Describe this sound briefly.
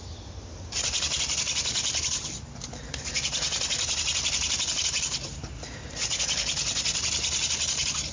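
Fire hand drill: a wooden spindle spun rapidly back and forth between the palms, its tip grinding into a wooden hearth board to build up friction heat for an ember.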